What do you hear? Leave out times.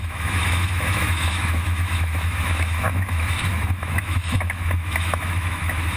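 Airflow buffeting the microphone of a camera mounted on a hang glider in flight: a steady loud rushing with a deep rumble underneath.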